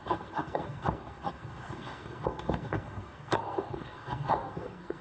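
Chisel paring by hand into a recess cut for an inlay patch in a ginkgo board: a run of short, irregular cutting and scraping strokes, about two a second. The sharpest come about three and a half and four and a half seconds in.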